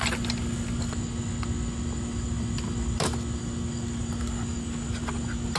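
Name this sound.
headlight housing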